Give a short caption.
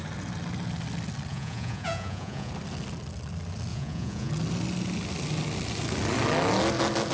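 Demolition derby cars' V8 engines revving.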